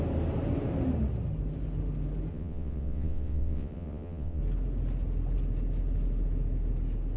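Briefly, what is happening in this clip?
Low, continuous rumble of slow city traffic and vehicle engines.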